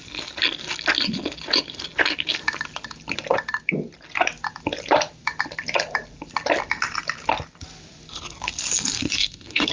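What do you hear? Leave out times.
Close-miked chewing and crunching of pizza with its crust, a rapid, irregular run of crisp crunches with short pauses between bites.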